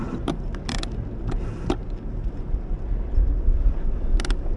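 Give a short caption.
Wind buffeting the microphone over a low rumble of wheels rolling on a paved path, with several sharp clicks spread through.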